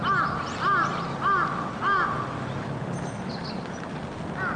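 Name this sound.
crow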